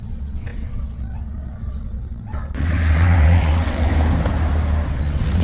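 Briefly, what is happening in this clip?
Outdoor ambience in grass and scrub: a steady high-pitched insect drone.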